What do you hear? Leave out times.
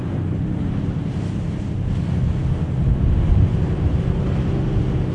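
Wind blowing on the microphone: a steady low rumble, with faint steady hums underneath.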